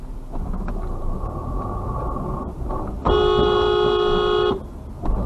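Car horn sounding one steady honk of about a second and a half, about three seconds in: a warning at a driver who fails to yield at the intersection. Low road and engine rumble from the moving car underneath.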